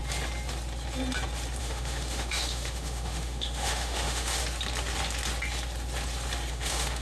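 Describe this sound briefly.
Floured chicken pieces frying in oil in a pan: a steady sizzle with scattered crackles, the oil not yet fully hot.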